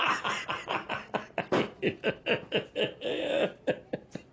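A man laughing hard in a quick run of short bursts, about four a second, that gradually trail off, with a breathy wheeze a little past three seconds in.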